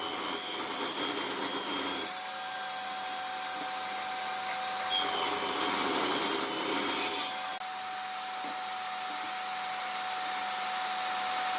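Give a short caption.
Bosch table saw running with a steady motor whine.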